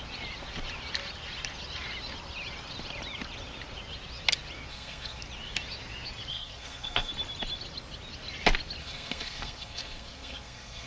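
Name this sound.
fish splashing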